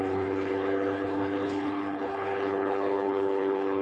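Engine of a giant-scale radio-controlled Spitfire model in flight, a steady drone at nearly constant pitch.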